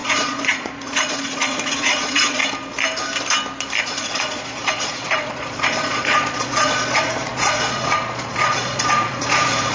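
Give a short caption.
Empty tin cans clinking and clattering against one another and the guide rails as they ride a running can-handling conveyor line, in a rapid, irregular stream, over the steady hum of the line's drive motors.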